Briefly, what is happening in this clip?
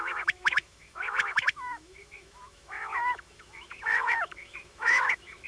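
Recorded quail calls of the kind played as a hunting lure.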